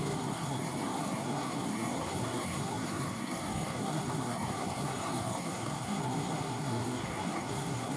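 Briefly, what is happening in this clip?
Pratt & Whitney PW127 turboprop engine of a parked ATR 72 running steadily on the ground, a constant drone with a thin high whine over it.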